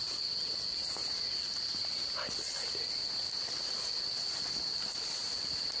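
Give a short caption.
Insects chirring in one steady high drone, with footsteps swishing through tall grass now and then.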